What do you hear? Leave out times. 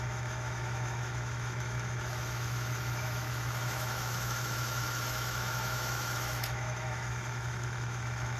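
Electric motor spinning a sanding drum, with a steady hum, while a copper rivet turned in a cordless drill is held against it to deburr and clean its bevelled head.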